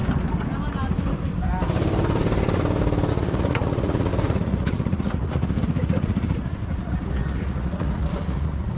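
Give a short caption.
Go-kart engine running hard under throttle, heard from the driver's seat with the note pulsing fast and even.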